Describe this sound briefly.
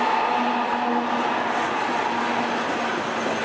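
Norfolk Southern diesel freight train coming downgrade and passing close. The locomotives' engines and a steady high whine build in loudness as they approach.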